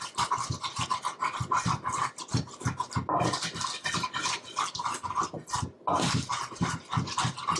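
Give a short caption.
Hand-grinding soup ingredients with salt in a bowl: rapid, rough scraping and rubbing strokes.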